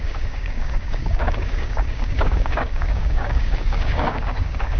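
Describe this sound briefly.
Scott Spark RC 900 WC cross-country mountain bike coasting downhill on a rocky dirt trail: tyres crunching and crackling over loose gravel, with the bike rattling over bumps and a steady low wind rumble on the microphone.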